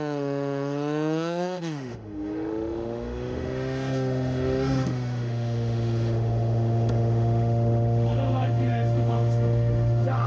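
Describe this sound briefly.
Portable fire pump's engine running hard at high revs, pumping water.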